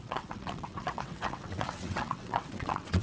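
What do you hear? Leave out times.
Hooves of a pair of horses pulling a wagon along an asphalt road.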